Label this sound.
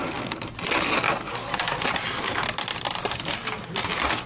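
plastic packaging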